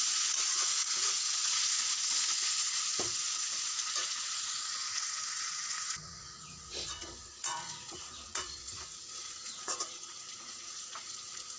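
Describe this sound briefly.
Sliced onions, chillies and minced garlic sizzling in hot oil in a metal wok while a metal spoon stirs them, scraping and clicking against the pan.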